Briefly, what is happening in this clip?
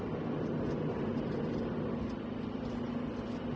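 A car engine with tyre and road noise, heard from inside the cabin while driving: a steady low drone.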